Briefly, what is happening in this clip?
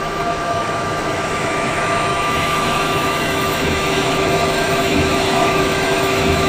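KAIBAICEN A3 UV printer with its rotary cylinder attachment running while it prints onto shoes: a steady whirring hum of motors and cooling fans with a few steady whining tones.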